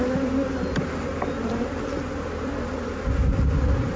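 Honey bees buzzing in a steady hum over an open hive, with a couple of faint clicks about half a second in and a low rumble near the end.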